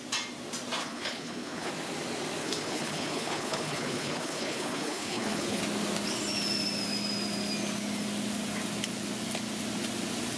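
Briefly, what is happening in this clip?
Chopped ribeye sizzling on a steel flat-top griddle.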